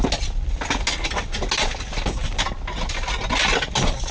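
Irregular clicks, light clinks and rustling from an angler handling rod, reel and line at an ice-fishing hole while fighting a fish. There are two louder rustles, one about halfway through and one near the end.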